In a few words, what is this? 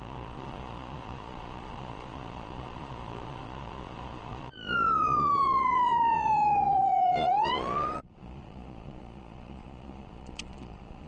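siren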